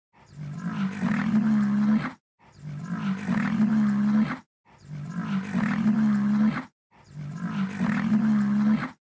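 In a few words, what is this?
animal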